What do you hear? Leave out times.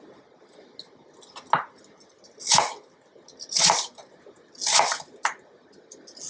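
Kitchen knife cutting a peeled green apple on a wooden cutting board.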